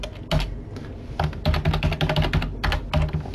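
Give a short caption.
Computer keyboard keystrokes.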